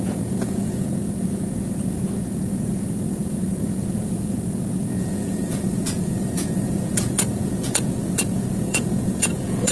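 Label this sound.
hand tool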